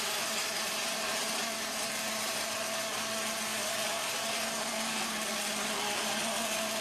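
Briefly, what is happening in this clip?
OTC industrial robot welding a steel beam in pulse mode: a steady buzzing arc with a constant hum under the hiss, the "buzzing bee sound" of pulse welding.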